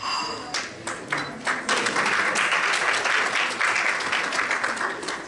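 Audience clapping, scattered at first and swelling into full applause about two seconds in.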